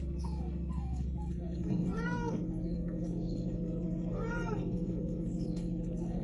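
Domestic cat meowing twice, each meow about half a second long and rising then falling in pitch, over a steady low hum.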